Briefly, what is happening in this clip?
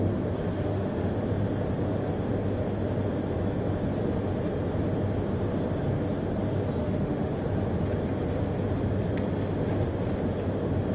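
Steady running noise inside a carriage of an E3-series Akita Shinkansen "Komachi" train travelling at speed: an even low rumble with a steady hum and a few faint clicks.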